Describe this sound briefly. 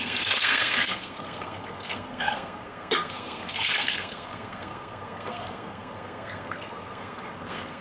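A man vomiting into a toilet bowl.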